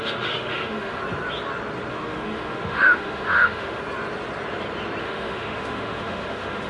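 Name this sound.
bird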